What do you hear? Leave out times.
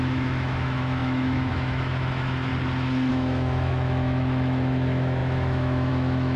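Paramotor engine and propeller running at steady power in flight, a loud, even drone.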